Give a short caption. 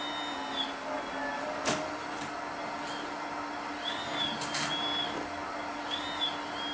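Hydraulic pump of a LESU HMK 490 radio-controlled excavator whining steadily as the scrap grapple is worked.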